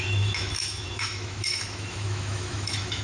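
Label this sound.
spoon and bowl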